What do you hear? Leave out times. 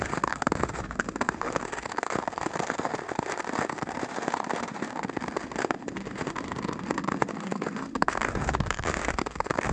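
Nordic skate blades gliding and scraping over snow-dusted natural lake ice, a continuous crackling hiss.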